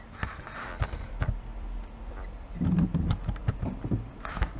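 Irregular light clicks of a computer keyboard and mouse as text is typed and edited.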